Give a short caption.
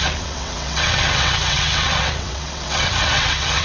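Old welds being cut off a skid steer axle tube.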